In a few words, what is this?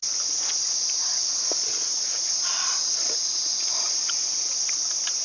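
insects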